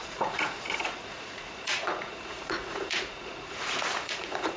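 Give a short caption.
A few sharp, separate clicks and light knocks of plastic tube connectors being handled and screwed back onto the top and bottom valve fittings of a Seko Tekna Evo dosing pump head.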